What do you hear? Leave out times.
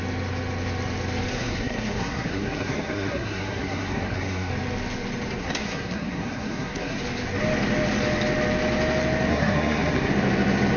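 Mercedes-Benz Citaro city bus idling while stationary: a steady low engine hum whose note shifts slightly a few times.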